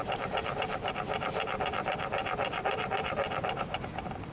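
Cotton bud (Q-tip) rubbed quickly back and forth over paper, blending coloured pencil, in a fast, even run of short rasping strokes that pauses near the end.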